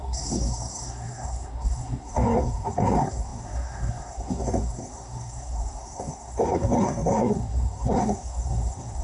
Sound effects > Objects / House appliances
COMAv-Samsung Galaxy Smartphone, CU DVD Player, Close, Start, Run, Stop, Open Nicholas Judy TDC
A DVD player closing, starting, running, stopping and opening.
close, dvd, dvd-player, open, Phone-recording, player, run, start, stop